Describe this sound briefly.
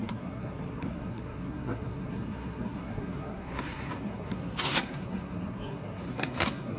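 Plastic cling wrap crinkling as it is pulled out, laid over a square metal mould and pressed down by hand.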